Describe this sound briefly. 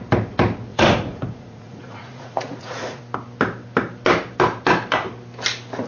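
Sharp knocks and taps of a hand tool against a transmission's front bearing retainer as it is pried and tapped loose from the case. The strikes come irregularly.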